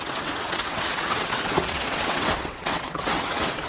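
Tissue paper crinkling and rustling steadily as it is pulled open and lifted out of a cardboard box, easing off briefly about three seconds in.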